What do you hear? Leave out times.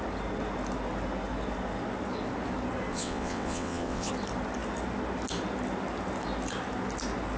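Close-miked eating of curried chicken leg: biting and tearing meat from the bone and chewing, heard as many small sharp clicks and crunches, over a steady low hum.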